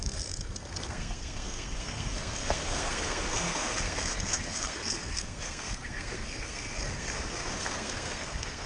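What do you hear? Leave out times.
Small waves washing and splashing against jetty rocks, with wind rumbling on the microphone.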